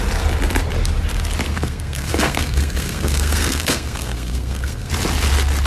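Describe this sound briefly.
Plastic shipping bag crinkling and rustling as it is pulled open by hand, with a few sharp crackles of the plastic.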